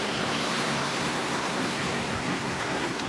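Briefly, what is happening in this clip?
Steady rush of shallow stream water flowing over and around shoes standing in the current.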